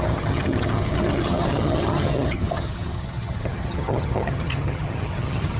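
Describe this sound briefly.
Crucian carp being released from a live-fish truck into the pond: water gushing and splashing, with a steady low engine rumble underneath.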